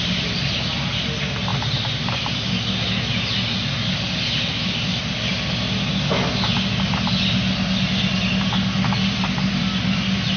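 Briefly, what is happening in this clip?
Outdoor ambience of many birds chirping and calling over a steady low hum.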